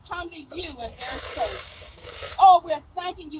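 A woman's voice speaking into a handheld microphone, amplified through a small portable loudspeaker.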